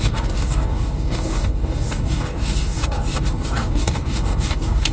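Paper banknotes rustling and rubbing as they are handled and counted by hand, in many quick irregular crinkles, over a faint steady hum.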